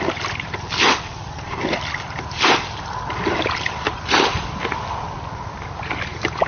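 Muddy water splashing as a plastic bucket is scooped through a shallow pond and emptied, four times about every one and a half seconds, with softer sloshing and squelching in between: bailing the pond out by hand.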